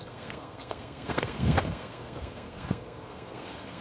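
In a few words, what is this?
room tone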